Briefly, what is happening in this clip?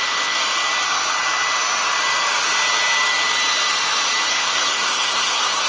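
Hair dryer switched on and running steadily.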